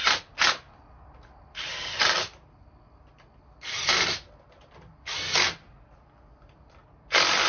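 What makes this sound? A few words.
power drill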